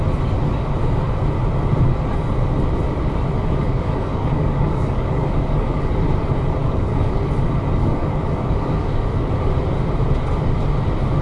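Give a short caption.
Running sound of a JR Hokkaido 721 series 3000-subseries electric train at steady speed, heard inside the car: a continuous low rumble of wheels on rail.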